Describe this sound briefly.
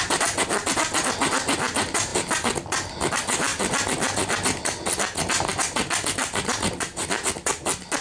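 Leatherman Blast multi-tool's folding saw blade cutting through a scrap wood board in rapid back-and-forth strokes.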